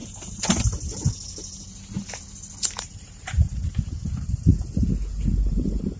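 Inside a slowly moving car: faint clicks at first, then from about halfway an uneven low rumble with bumps, typical of tyres rolling over a paved drive.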